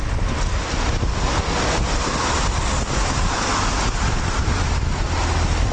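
Steady road noise from a moving vehicle in traffic: a continuous low rumble with wind buffeting the microphone.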